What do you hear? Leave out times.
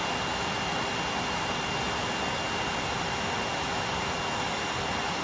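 Numatic Henry canister vacuum cleaner running steadily with no hose fitted: an even rush of air with a steady high whine and a lower hum over it.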